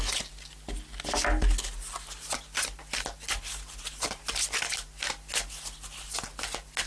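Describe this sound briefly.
A deck of oracle cards being shuffled by hand: a long run of quick, light clicks of card against card.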